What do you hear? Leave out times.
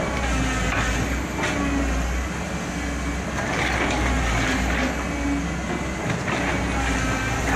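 CAT hydraulic crawler excavator working: its diesel engine runs steadily under load while the bucket digs and drags wet mud, with about ten clanks and scrapes of the steel bucket scattered through.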